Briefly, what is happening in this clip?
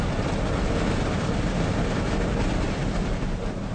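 Strong sandstorm wind buffeting the microphone with a loud, steady low rumble, and a rushing noise of wind over the dunes.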